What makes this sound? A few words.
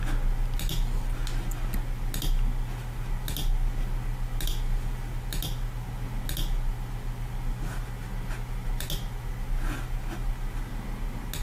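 computer mouse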